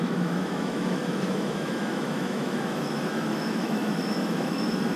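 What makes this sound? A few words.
background drone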